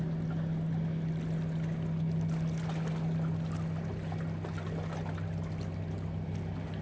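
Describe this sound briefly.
Harbour tour boat's engine running under way with a steady low drone, over the rush of water along the hull.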